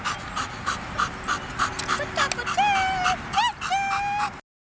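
German Shepherd dog panting quickly and evenly, then whining in three short high notes near the end. The sound cuts off abruptly just before the end.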